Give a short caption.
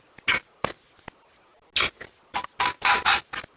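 Crisp crunches of fine, snow-textured blender-crushed ice being chewed. Single crunches come first.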